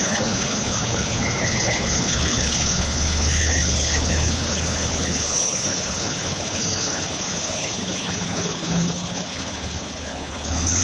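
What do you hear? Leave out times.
Heavy diesel mining machinery running, a hydraulic excavator and a haul truck passing close by, as a steady low drone.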